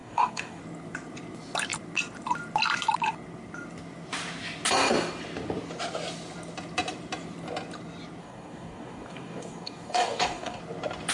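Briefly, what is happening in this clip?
Kitchen utensil clinking and knocking against a container as water, flour and yeast are mixed into a poolish starter.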